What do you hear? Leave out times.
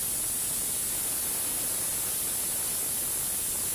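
Compressed air hissing steadily through a homemade copper-tube venturi pump driven by an air blow gun, spraying water drawn up from a jar as a fine mist.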